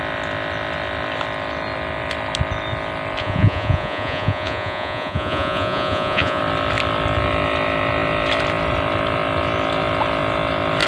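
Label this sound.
hum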